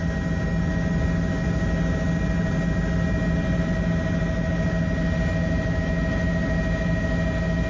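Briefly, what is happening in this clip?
Helicopter in flight, heard from inside the cabin: the engine and rotors make a loud, steady drone with several constant whining tones above it.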